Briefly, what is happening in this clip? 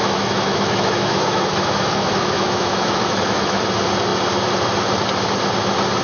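Front-loading washing machine spinning its drum at high speed in the spin cycle: a steady mechanical drone with a constant high-pitched whine.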